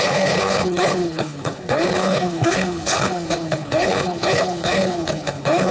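Motorcycle engine with short open straight exhaust pipes revved hard against its rev limiter. It holds a steady screaming note for about a second, then bounces in quick repeated revs, about two a second, with sharp cracks from the exhaust.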